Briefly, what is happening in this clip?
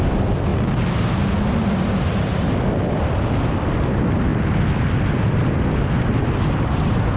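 Yamaha Tracer 700's 689 cc parallel-twin engine running steadily under way, mixed with loud wind rush on the on-board microphone.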